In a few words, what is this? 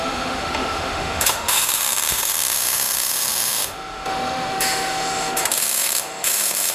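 angle grinder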